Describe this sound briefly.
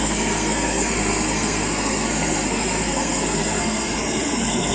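JCB 3DX backhoe loader's diesel engine running steadily under load while the backhoe digs a trench. A few sharp knocks stand out from the digging.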